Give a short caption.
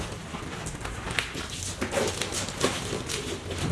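Soapy microfiber wash pad wiped by hand over a truck's painted body panels: faint, irregular wet swishes and rubbing with small taps.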